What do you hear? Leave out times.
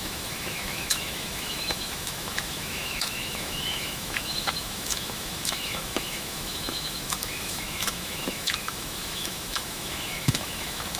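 Jungle ambience with small birds chirping faintly and sharp clicks here and there.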